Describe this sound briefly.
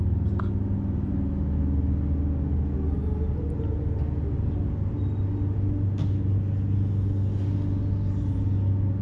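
Steady low mechanical drone of an Airbus A380 being pushed back from the gate by a tug, heard through the terminal glass, with a couple of faint clicks.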